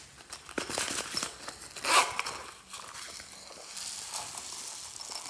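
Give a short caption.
Hands handling small plastic containers and toys.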